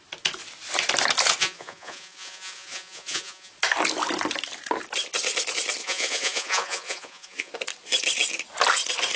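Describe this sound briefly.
A few scattered handling knocks.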